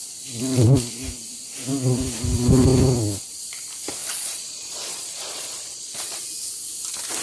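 A flying insect buzzing close by, twice: a short pass about a second in and a longer one from about two to three and a half seconds, over a steady high hum of forest insects.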